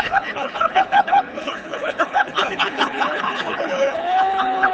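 Cricket spectators in the stands close by, shouting and laughing, many short overlapping calls, with one long held shout near the end.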